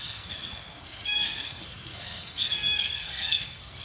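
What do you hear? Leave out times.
Young long-tailed macaque screaming in distress.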